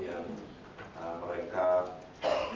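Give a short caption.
Only speech: a man talking into a microphone in a small room.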